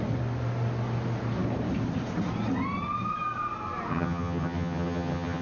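Dark-ride ambience: a steady low hum throughout, pulsing quickly in the second half. About halfway through, a voice-like tone slides up and then down.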